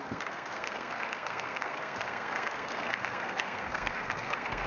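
Applause from members of parliament: many people clapping at a steady level, a dense patter of hand claps.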